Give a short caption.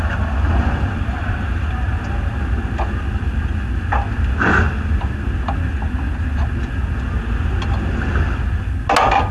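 Dirt-track race car's engine running loud and harsh.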